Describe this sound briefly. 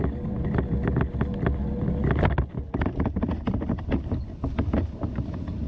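Bicycle running along a rough canal towpath: a steady rumble of tyres and wind on the microphone, with frequent small knocks and rattles as the bike jolts over the surface.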